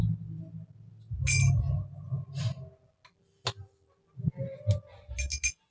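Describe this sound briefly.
Metal tubes of a shoe rack clinking and knocking against each other and their joints as they are fitted together.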